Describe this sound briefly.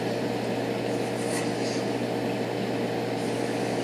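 Steady hum of running reef aquarium equipment, with one clear steady tone over an even noise.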